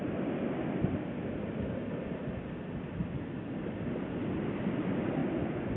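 Steady rush of sea surf, with wind on the microphone and a few soft low thumps near the end.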